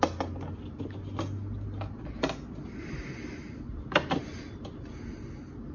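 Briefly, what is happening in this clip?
Plastic rear light surround on a Mini Cooper S being pressed onto the tail light by hand: a handful of sharp clicks and taps as its retaining clips snap into place.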